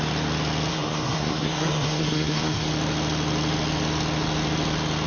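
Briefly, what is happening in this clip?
Large truck's engine running steadily at a constant pitch while driving.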